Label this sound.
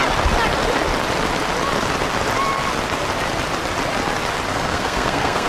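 rain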